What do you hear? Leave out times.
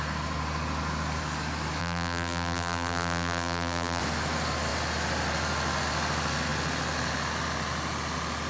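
Case IH 7210 Magnum tractor's six-cylinder diesel engine running steadily.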